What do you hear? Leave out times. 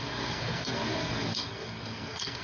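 Crisp bites and chewing of raw green Indian mango slices, heard close up.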